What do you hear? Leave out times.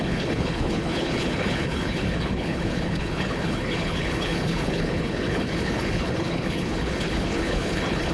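Loaded coal train's hopper cars rolling steadily past, steel wheels running over the rails with a continuous rolling clatter.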